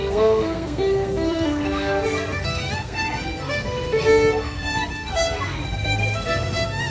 High St, Skipton, UK - Busking